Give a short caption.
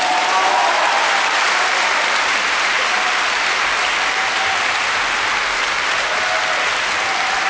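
Concert-hall audience applauding, a dense, steady clapping that swells in at once and holds at an even level.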